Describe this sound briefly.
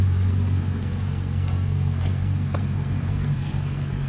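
Road traffic on a city street.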